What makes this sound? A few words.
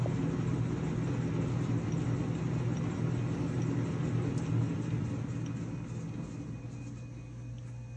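lathe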